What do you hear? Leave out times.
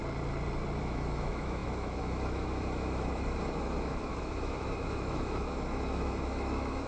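Bajaj Pulsar 180 motorcycle's single-cylinder engine running under load on a rough off-road track, with a steady rushing noise over it. The engine note steps up and down several times.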